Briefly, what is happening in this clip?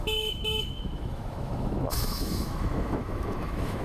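Motorcycle riding.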